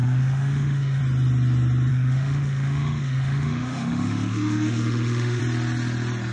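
A muscle car's engine held at high revs during a burnout, its rear tyres spinning in place. The engine note shifts down about three and a half seconds in, and the sound fades out near the end.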